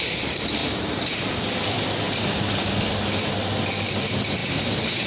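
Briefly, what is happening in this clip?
Wire shopping cart rattling steadily as it is pushed over a ribbed entrance mat and hard floor.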